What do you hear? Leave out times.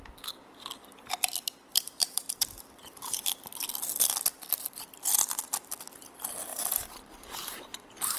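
A person biting and chewing crunchy snack chips close to the microphone, mukbang-style.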